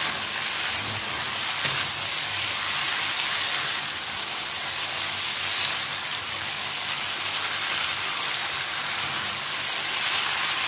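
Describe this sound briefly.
Chicken wings in a thick tomato sauce sizzling steadily in a nonstick wok while being stirred with a wooden spatula, with a few knocks of the spatula on the pan.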